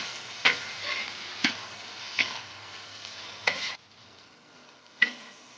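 Shredded beef stir-frying in a wok: a steady sizzle with a metal spatula knocking against the wok five times. The sizzle drops away about four seconds in, and a single ringing metal clink follows about a second later.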